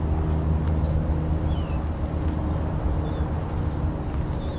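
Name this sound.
vehicle engine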